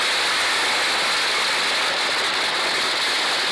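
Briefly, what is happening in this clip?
A dense, unbroken barrage of firecrackers going off at ground level, the reports running together into one loud continuous crackle.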